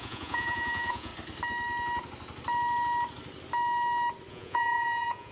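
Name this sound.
train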